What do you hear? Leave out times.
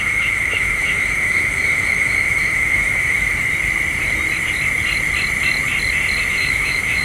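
Night chorus of crickets: a steady high trill.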